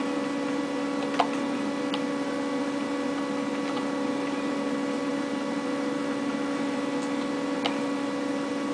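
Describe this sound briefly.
Steady electrical hum at one fixed pitch with fainter overtones, over a low hiss, with a few faint clicks.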